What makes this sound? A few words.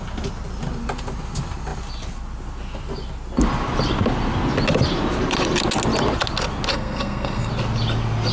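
wrench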